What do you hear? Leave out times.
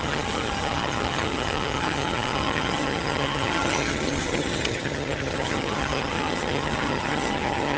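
Mountain bike riding downhill onto an asphalt road: continuous tyre and wind noise.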